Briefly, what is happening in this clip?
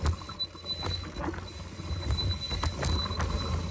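Mountain bike riding fast down a rough dirt singletrack: a steady low rumble of wind and tyres.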